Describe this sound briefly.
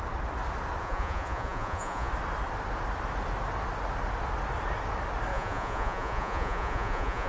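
Steady outdoor background rumble and hiss, with a few faint, short, high bird chirps scattered through it.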